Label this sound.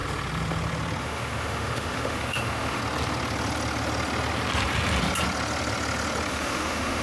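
SUV engine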